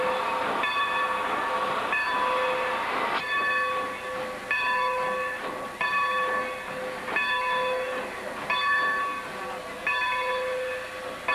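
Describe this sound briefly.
Steam train at close quarters.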